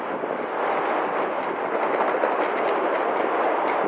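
Steady outdoor city background noise, an even hiss with no single clear source standing out.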